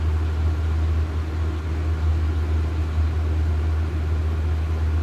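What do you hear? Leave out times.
Steady low machine hum that does not change, with faint steady higher tones over it.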